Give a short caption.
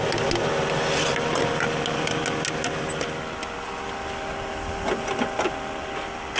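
A knife taps and scrapes chopped onions off a cutting board into a metal pan on the engine, a quick run of sharp clicks, with the car's engine idling underneath.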